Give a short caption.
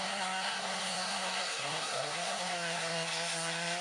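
Husqvarna 357XP two-stroke chainsaw revving up and cutting into the trunk of a rotten white fir at high revs.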